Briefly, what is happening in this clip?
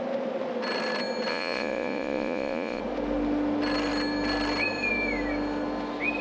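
Telephone bell ringing in the British double-ring pattern.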